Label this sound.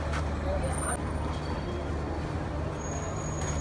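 traffic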